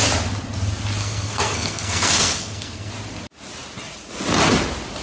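Woven plastic courier sack and its packing tape rustling and tearing as the sack is cut open, in several loud swishes over a low steady hum. The sound stops suddenly, then comes one more loud rustle as the sack is pulled off a stack of cardboard parcels.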